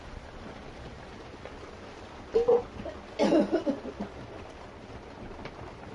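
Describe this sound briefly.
Steady rain falling.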